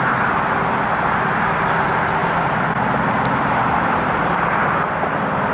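Steady drone of distant engines, an even rumble with a low hum that does not change.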